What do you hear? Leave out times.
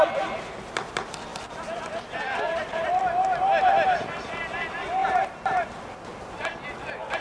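Field hockey players shouting calls to each other across the pitch in bursts.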